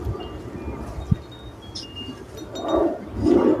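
Hands and a small tool working bone meal into potting soil in a plastic bucket: soft scraping and rustling, louder about three seconds in, with one sharp click. Faint, brief high tinkling tones sound here and there in the background.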